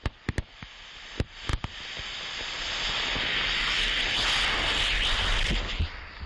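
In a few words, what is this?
firecrackers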